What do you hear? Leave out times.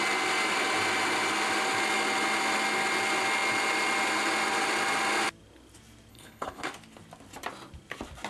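Food processor motor spinning up to speed and running steadily as it grinds a damp mix of almonds, sunflower seeds, cashews and garlic.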